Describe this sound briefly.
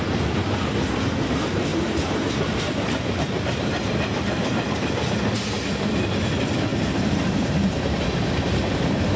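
Canadian National freight train's covered hoppers and tank cars rolling past close by, a steady rumble of steel wheels on rail.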